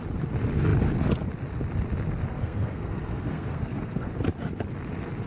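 Storm wind buffeting and flapping a tent's fabric in heavy rain, heard from inside the tent, with wind rumbling on the microphone. A few sharp knocks come through, one about a second in and two more near the end.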